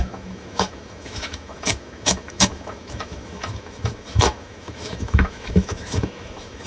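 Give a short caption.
Kitchen handling noises during food preparation: irregular sharp clicks and knocks of utensils and dishes, a few much louder than the rest, with faint rustling between.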